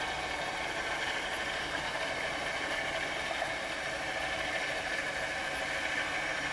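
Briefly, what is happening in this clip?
Steady underwater hiss and low hum heard through a GoPro's waterproof housing, with a few faint clicks.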